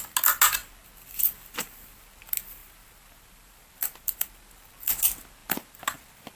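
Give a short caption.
Objects being handled.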